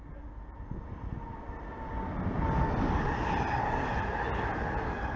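Electric multiple unit passing close at speed: the rumble and wheel noise build to a peak about two and a half seconds in, then fade.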